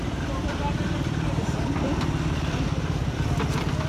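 A vehicle engine running steadily, a low even rumble, with a few light metallic clinks of aluminium pots being handled, about two seconds in and again near the end.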